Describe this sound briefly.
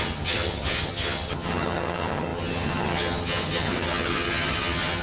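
Construction-site machinery.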